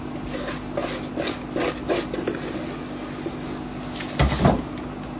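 Plastic spatula scraping cake batter out of a plastic mixing bowl: a series of soft scrapes, then one dull thump a little before the end, over a faint steady hum.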